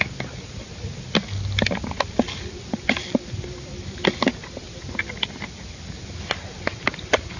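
Hands handling gear on dry grass and twigs while setting a spring net bird trap: irregular small clicks and crackles, with one sharper click near the end.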